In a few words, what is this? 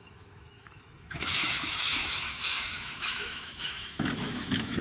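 car crash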